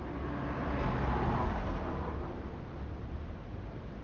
Lüdao Township, Taitung County - sound of the waves
On the coast next to the announcement, Tide and Wave, Traffic Sound
Zoom H2n MS+XY
30 October 2014, ~16:00